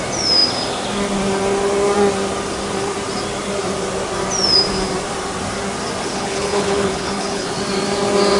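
A flying insect buzzing close by, a steady low hum that swells and fades as it moves about. Short high falling whistles sound twice, with a brief run of high notes near the end.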